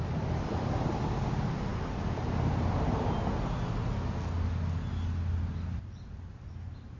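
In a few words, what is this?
traffic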